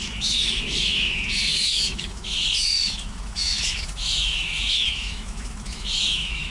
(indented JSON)
{
  "title": "Tempelhofer Feld, Berlin - young starlings (Sturnus vulgaris)",
  "date": "2019-06-29 14:45:00",
  "description": "a bunch of young starlings (Sturnus vulgaris) tweeting and chatting in a bush, occasionaly fed by their parents\n(Sony PCM D50, Primo EM172)",
  "latitude": "52.48",
  "longitude": "13.40",
  "altitude": "49",
  "timezone": "Europe/Berlin"
}